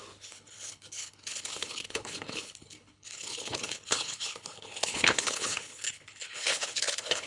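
Scissors snipping through a sheet of paper in a string of irregular cuts, with the paper rustling as it is turned to cut out a small circle.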